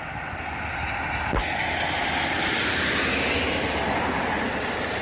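Steady rushing outdoor background noise, broken by one sharp knock about a second in.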